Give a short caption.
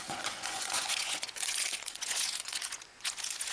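Plastic packaging crinkling and rustling as a cardboard box and its contents are handled, with scattered sharp clicks and knocks.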